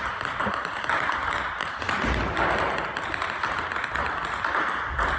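Table tennis multiball drill: a quick, steady stream of celluloid-plastic ball clicks as balls are fed, bounce on the table and are struck back with paddles. Two dull low thumps come about halfway and near the end.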